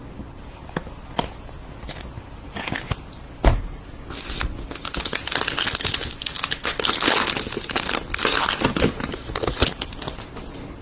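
The foil wrapper of a trading-card pack being torn open and crinkled, crackling for several seconds. Before it come a few faint clicks and a soft thump about four seconds in.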